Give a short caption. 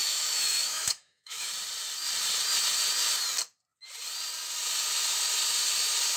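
Electric drill with a small abrasive disc scouring crud off an engine block's exhaust-manifold mounting face.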